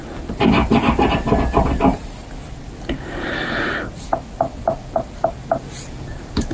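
A two-pound coin scraping the latex coating off a scratchcard in short, quiet strokes. Near the end comes a quick run of about six short, higher-pitched scrapes.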